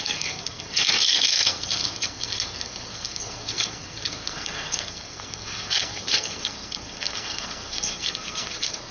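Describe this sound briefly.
Thin ridged jet-cleaning wire scraping and clicking inside the fuel ports of a Briggs & Stratton small-engine carburetor, filing gunk out of them.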